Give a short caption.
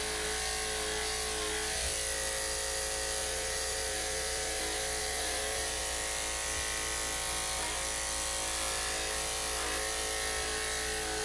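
Electric dog grooming clippers fitted with a #5 blade, running steadily with an even motor hum.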